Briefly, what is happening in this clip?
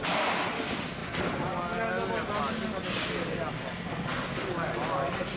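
Busy fish-market chatter: several voices talking and calling over one another. Several short bursts of hiss cut through it, from a water spray misting the mussels on the stall.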